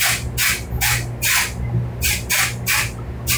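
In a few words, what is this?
spray can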